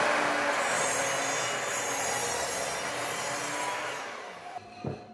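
Sliding compound miter saw running and crosscutting a wooden 2x6 board. It starts abruptly, runs loud for about four seconds, then dies away as the blade spins down.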